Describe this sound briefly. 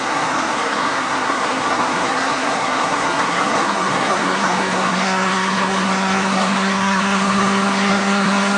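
Car engine and tyre and road noise heard from inside the cabin while lapping a circuit.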